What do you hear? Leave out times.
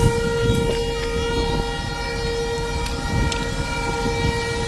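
Diesel locomotive running close by with a heavy, steady engine rumble.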